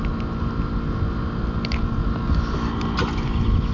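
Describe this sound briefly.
Small petrol longtail boat engine running steadily, with a few faint light ticks.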